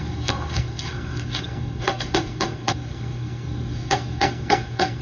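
Sharp hard taps, eight of them in two even runs of four at about four a second, followed near the end by two short buzzy tones, as the pieces of a smashed flip phone are handled.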